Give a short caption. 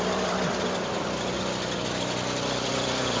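Miniature ride-on railway locomotive running on 7¼-inch gauge track, with a small engine running steadily.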